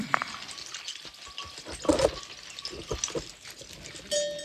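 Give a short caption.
A flock of sheep and goats moving over stony ground: scattered knocks and clicks of hooves on rock, with water dripping and splashing at a trough.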